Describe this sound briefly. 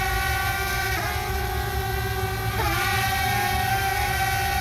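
Quadcopter drone's propellers whining steadily as it flies.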